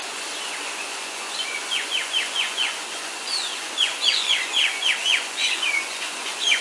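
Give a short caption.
Small birds calling.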